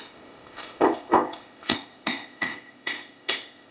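Metal teaspoon tapping the hard burnt-sugar crust of a crème brûlée. A few uneven, heavier knocks come first, then from about two seconds in an even run of sharp taps, about two and a half a second.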